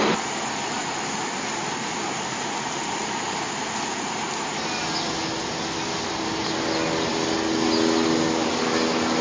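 Water gushing from an open fire hose onto pavement in a steady hiss. It follows half a second of louder noise that cuts off abruptly, and a steady low hum joins about six and a half seconds in.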